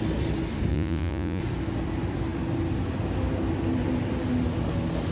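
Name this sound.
freight train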